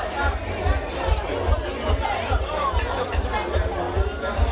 "desert" restaurant: Naso, Miranda do Douro, PT. A.Mainenti
Portugal, 10 September 2009